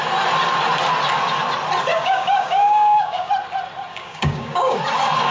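Studio audience laughing, with a short pitched vocal sound in the middle and a single sharp thump near the end.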